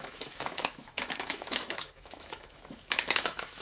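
Plastic packaging crinkling and crackling as it is handled and opened, in bursts of quick crackles, loudest about a second in and again near the end.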